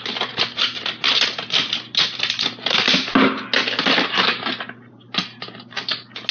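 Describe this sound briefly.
Plastic packaging being cut and pulled open with scissors.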